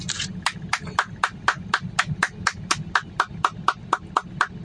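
Rapid, even clicking, about four clicks a second, typical of a vehicle's turn-signal flasher, over a low steady hum, after a brief rustle right at the start.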